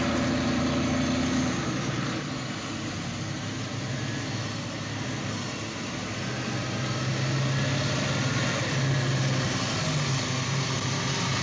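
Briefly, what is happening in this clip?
Big diesel engines of heavy earthmoving machines (scrapers and an articulated hauler carrying clay fill) running under load. Their pitch dips and rises as they change speed.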